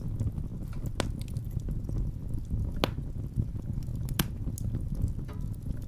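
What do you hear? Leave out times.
Wood fire crackling in a fireplace.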